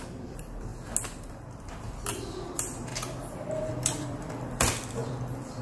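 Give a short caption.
Scattered sharp clicks and taps of an HP EliteBook 840 G2 laptop's motherboard, heatsink and plastic case parts being handled and worked loose with a small screwdriver.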